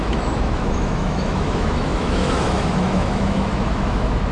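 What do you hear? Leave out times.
City street traffic: a steady rumble of passing cars, trucks and buses.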